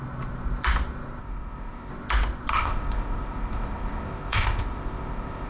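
Four separate clicks of computer input at a desk: one about a second in, two close together around two and a half seconds, and one more near five seconds, over a steady low hum.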